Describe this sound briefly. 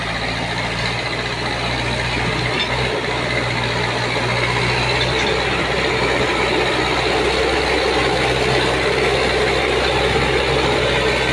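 Backhoe loader's diesel engine working as the machine pushes and spreads soil and gravel with its front bucket.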